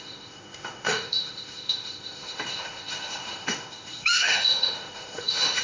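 Toy poodle puppy giving one short, high-pitched yip about three and a half seconds in, with a sharp knock about half a second in and light clicks around it.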